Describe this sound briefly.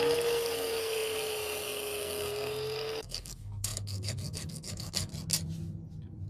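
A hand file rasping in rapid strokes on a small metal brake part.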